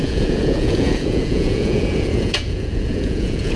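Off-road motorcycle engine running while riding a dirt trail, its pitch rising and falling with the throttle. A single sharp click comes about two seconds in.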